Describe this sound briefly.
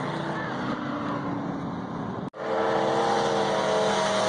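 Dirt-track stock car engines running hard around an oval, their pitch rising and falling as they go through the turns and past.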